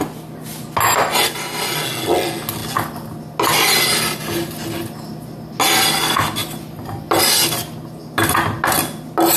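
Diced red onion being scraped across a bamboo cutting board with a knife blade and by hand, and dropped into a ceramic bowl: a run of short scraping strokes, each under about a second, with light knocks.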